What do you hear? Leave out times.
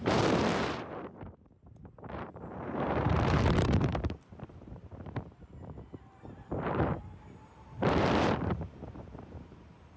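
A rider's high-pitched scream at the launch of a Slingshot reverse-bungee ride.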